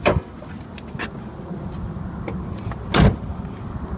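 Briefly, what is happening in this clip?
A sharp knock and a lighter one just after it.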